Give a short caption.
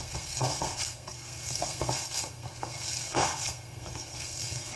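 Gloved hand kneading and squishing a chopped-chicken and thread-noodle stuffing in a glass bowl: soft, irregular squelches and taps.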